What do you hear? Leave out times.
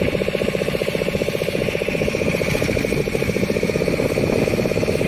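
Engine running steadily at an even speed, with a fast, regular firing beat.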